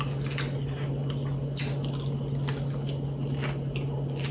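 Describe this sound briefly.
Chewing of a mouthful of lettuce salad, soft and crunchy, with a few short sharp clicks scattered through it. A steady low hum runs underneath.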